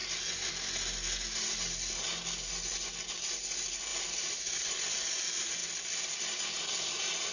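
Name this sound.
fuse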